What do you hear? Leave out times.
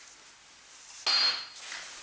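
Near quiet.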